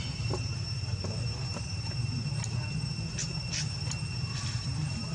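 Insects droning on a steady high pitch, with scattered sharp clicks and taps, several close together about two and a half to four seconds in, over a low rumble.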